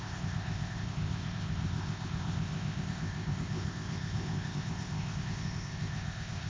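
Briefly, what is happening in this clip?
A 1968 Chevrolet Camaro's 327 V8 idling steadily, a healthy-sounding idle.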